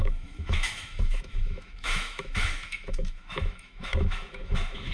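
Footsteps, about two steps a second, each a dull thud, with rustling of clothing and gear between the steps.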